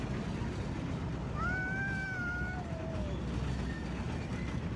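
Steady low rumble of a small park train ride running, with wind on the microphone. About one and a half seconds in, a high drawn-out call lasting about a second rises over it and dips at the end.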